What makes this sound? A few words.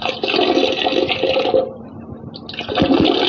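sound effect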